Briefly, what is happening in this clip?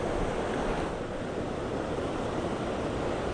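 Ocean surf breaking and washing up the beach as a steady rush of noise, with wind on the microphone.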